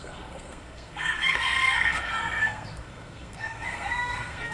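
A rooster crowing: one long crow about a second in, and another, fainter crow starting near the end.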